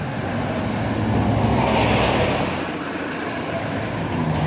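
A vehicle passing on the street: its road noise swells to a peak about two seconds in and then fades away.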